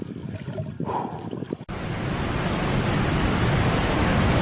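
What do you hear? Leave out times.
Water splashing and sloshing among broken ice fragments as a swimmer surfaces through a hole in lake ice.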